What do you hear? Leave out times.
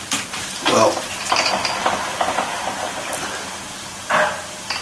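Small metallic clicks and ticks of a chuck key turning in a four-jaw lathe chuck as the jaws are tightened back onto a steel bar.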